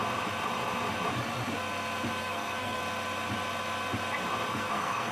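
Tormach CNC mill spindle drilling the mounting screw holes in a steel pistol slide with a number 32 drill: a steady high whine over a constant hiss.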